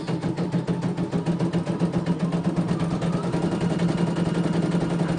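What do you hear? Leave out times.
CNY E900 computerized embroidery machine stitching, its needle bar running in rapid, even strokes over a steady motor hum.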